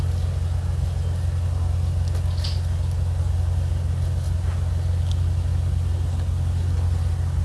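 A steady low hum runs throughout, with a few faint short scratches as a felt-tip marker writes on the plastic pot wrapping.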